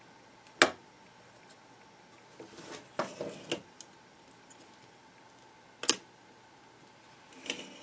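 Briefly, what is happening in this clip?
Irregular sharp clicks and taps of plastic and small parts as a 1975 HP-55 calculator's case and internal boards are handled and pressed together.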